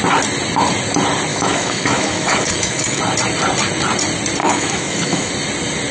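A spatula tapping against a metal pan while stirring thick rice kheer: light, quick knocks about two or three a second that stop about four and a half seconds in.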